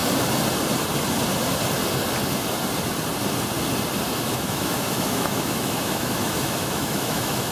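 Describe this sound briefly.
Iguazu Falls: the steady rush of huge volumes of water plunging over the cascades and churning through the whitewater below, a dense, unbroken noise with no let-up.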